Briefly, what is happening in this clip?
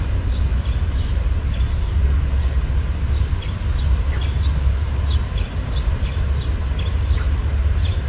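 Outdoor ambience: a steady low rumble, typical of wind on the microphone, with many short high bird chirps scattered throughout.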